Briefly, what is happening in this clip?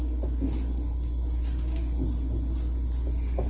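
Plastic cling film being pressed and smoothed by hand onto soft filling in a glass dish: faint crinkling and light ticks.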